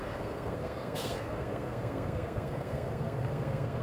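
Steady low background rumble, with a short hiss about a second in and a low hum that grows stronger near the end.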